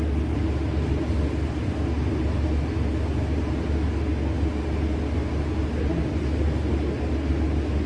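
A steady low rumble that holds even, without breaks or changes.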